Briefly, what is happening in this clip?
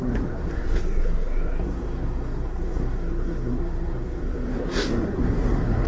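Motorhome engine and road noise heard from inside the cab while driving slowly.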